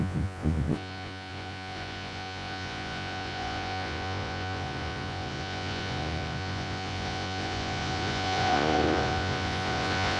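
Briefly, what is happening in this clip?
Boeing 777-300ER's twin GE90-115B turbofans at takeoff power during the takeoff roll and lift-off.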